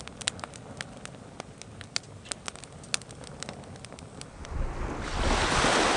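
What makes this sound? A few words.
waves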